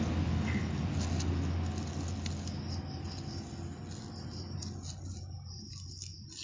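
A passing vehicle's low rumble fading steadily away, with a few faint clicks as scissors snip at a plastic bag.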